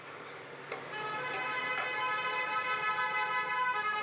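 A steady, pitched horn-like tone starts about a second in and holds unbroken for several seconds. A few light clinks of steel kitchen utensils sound near the start.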